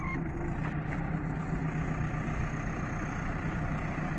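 JCB backhoe loader's diesel engine running steadily with a low hum, as the machine moves up to an old truck to push it.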